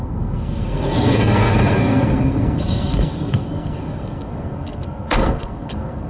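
Car door sounds over a low rumble: a swell of noise, two sharp latch clicks, then a single heavy door slam about five seconds in.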